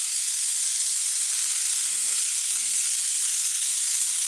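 A steady, high-pitched hiss, even in level throughout.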